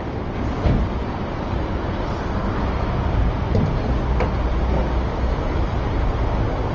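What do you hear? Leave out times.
A motor vehicle passing.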